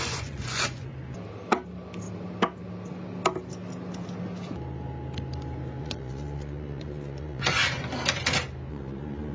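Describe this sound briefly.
Computer parts being handled and assembled at close range: scattered light clicks and taps of small metal and plastic parts, a screwdriver driving screws into an AIO liquid cooler's pump-block bracket, and a few short rustles of packaging, over a steady low hum.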